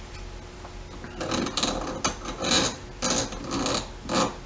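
A Stihl chainsaw guide bar and chain being handled and slid on a wooden workbench: about seven short scraping, rasping strokes, starting about one and a half seconds in.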